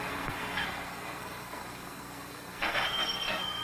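Ship's engine order telegraph being swung: a few rattling clacks about three seconds in, then its bell ringing on as a steady high tone, over a low steady hum.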